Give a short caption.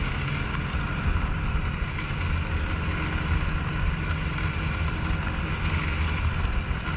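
Snowmobile engine running.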